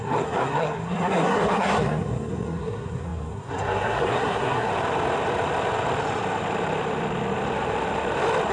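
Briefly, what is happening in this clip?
RC model boat under way, driven by a 775 DC electric motor.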